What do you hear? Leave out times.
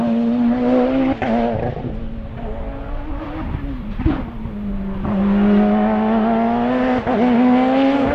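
Open-cockpit sports prototype race car accelerating hard up a hill climb. The engine note rises and drops sharply again and again as it shifts up through the gears.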